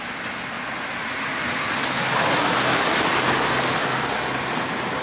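A road vehicle passing by: a rushing tyre-and-road noise that swells to a peak about three seconds in and then eases off.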